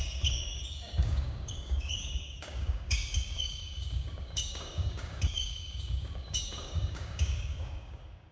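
Badminton doubles rally: rackets striking the shuttlecock again and again, with court shoes squeaking sharply on the floor and feet thudding. A player gives a short shout near the end.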